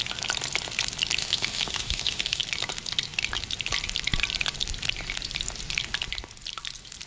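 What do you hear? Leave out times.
A crisp-coated chicken leg deep-frying in hot oil in a steel wok, the oil sizzling and crackling densely.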